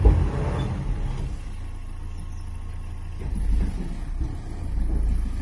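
Diesel engine of a tipper truck running steadily while its hydraulic hoist holds the body raised to dump sand, swelling in level twice in the second half. The sound cuts out for an instant at the very start.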